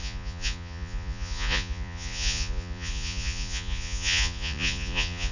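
A small seed packet being cut open with scissors: one sharp snip about one and a half seconds in, then faint crinkling and rustling as the packet is handled and pulled open.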